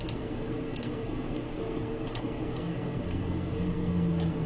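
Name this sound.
computer keyboard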